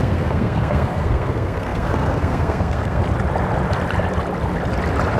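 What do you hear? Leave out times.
Outboard motors of a center-console patrol boat running slowly close by: a steady low rumble under an even hiss of wind and water.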